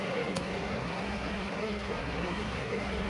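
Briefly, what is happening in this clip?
New Holland T7 tractor's diesel engine idling steadily.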